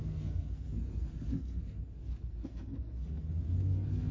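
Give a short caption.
Low engine and road rumble heard from inside the cab of a moving truck.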